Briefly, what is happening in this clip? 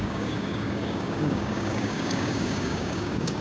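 Steady indoor background noise of a restaurant.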